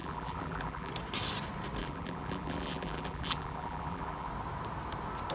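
Paperback book pages being turned by hand: faint paper rustles and soft flicks, the sharpest about three seconds in.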